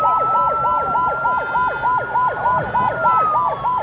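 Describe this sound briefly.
Several emergency-vehicle sirens sounding together.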